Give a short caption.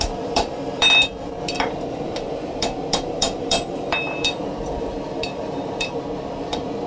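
Light, irregularly spaced hammer blows on a red-hot iron staple held over the horn of an anvil, bending it into shape; several strikes leave a short metallic ring. A faint steady hum runs underneath.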